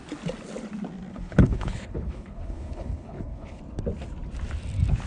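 Fishing-boat ambience: a steady low rumble of wind and water, with one sharp knock about a second in and a few light clicks of rod and reel handling.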